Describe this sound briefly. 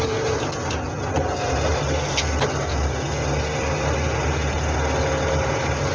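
A Hillman Super Minx's four-cylinder engine running under way with road and tyre noise, heard from inside the cabin, with a faint steady whine in parts.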